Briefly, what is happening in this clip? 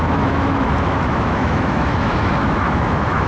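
Steady outdoor ambience of distant road traffic, a continuous low hum and hiss.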